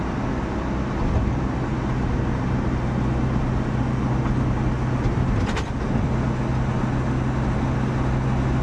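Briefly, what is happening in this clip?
Car running: a loud, even noise over a steady low engine hum that cuts in and out abruptly.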